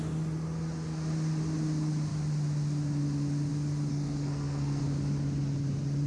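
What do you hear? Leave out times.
WaveRunner personal watercraft engine pulling away.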